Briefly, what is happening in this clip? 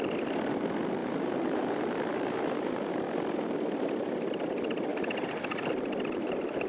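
Motor paraglider's engine and propeller running steadily, with air rushing past the microphone.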